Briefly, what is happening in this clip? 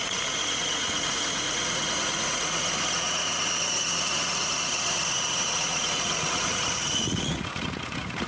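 Ford TW20 tractor's 6.6 L six-cylinder turbo diesel engine running as the tractor drives.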